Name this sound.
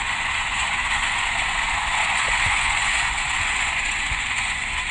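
toy train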